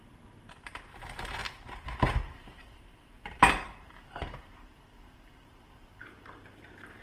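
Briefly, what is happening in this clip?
Chef's knife cutting through a crusty freshly baked bread roll and knocking against a wooden cutting board.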